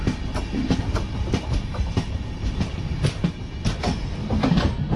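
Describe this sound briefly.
Steel train wheels on a bogie rolling along the rail close up: a steady heavy rumble with frequent irregular clicks and knocks from the wheels passing over the track.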